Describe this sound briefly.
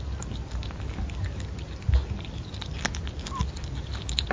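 A kitten chewing small raw whole fish: steady, irregular crunchy bites and wet chewing clicks as the fish's bones and flesh break up.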